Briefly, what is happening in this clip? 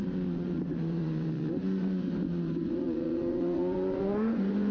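Kawasaki Z900's inline-four engine running under way, its pitch climbing and falling with the throttle and jumping in sudden steps at gear changes.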